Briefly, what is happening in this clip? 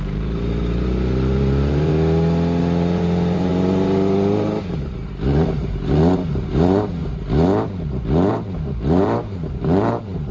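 Suzuki Inazuma 400's inline-four engine breathing through a Danmoto slip-on muffler, revved while parked: it idles.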